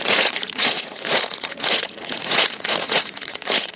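Clear plastic packaging bag crinkling as hands squeeze and turn a squishy toy inside it, in irregular bursts several times a second.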